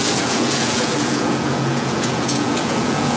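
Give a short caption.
Steady low hum of commercial kitchen machinery, with a faint steady higher whine and a few light clicks.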